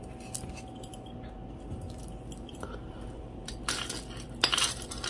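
Costume jewelry being handled and rummaged through: faint scattered clicks at first, then louder clinking and rustling about three and a half seconds in.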